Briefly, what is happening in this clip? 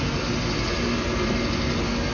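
Surface grinder running steadily while its wheel grinds a steel workpiece, with short hissing bursts as the wheel passes over the metal.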